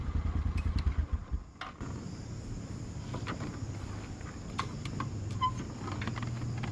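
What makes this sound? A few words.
motorcycle engine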